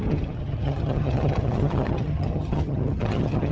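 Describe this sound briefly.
Wind buffeting the microphone of a camera on an electric mountain bike riding fast down a dirt trail: a loud, steady rush of noise.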